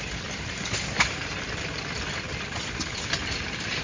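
Old stationary gas engines running with a low rumble, with scattered clicks and one sharper click about a second in. A belt-driven gear pump is pouring water from a pipe into a metal tub.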